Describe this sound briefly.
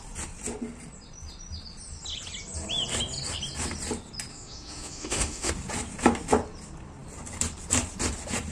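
Kitchen knife slicing through a raw white cabbage on a plastic cutting board: a run of crisp, irregular crunching snaps as the blade breaks through the tight leaves.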